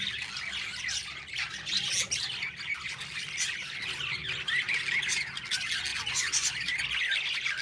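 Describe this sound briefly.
A cage of budgerigars chattering non-stop: a dense, continuous mix of quick warbles, chirps and squawks from several birds at once.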